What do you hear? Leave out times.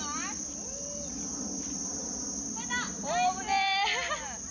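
Steady high-pitched drone of a summer insect chorus over an open golf course.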